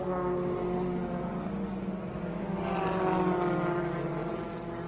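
Porsche 911 GT3 Cup race cars' flat-six engines passing on the circuit. The note swells to its loudest about three seconds in, then drops in pitch as the cars go by.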